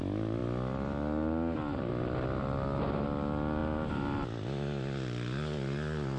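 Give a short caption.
A 140 cc single-cylinder four-stroke pit bike engine revving up and down over and over as the bike is ridden off-road.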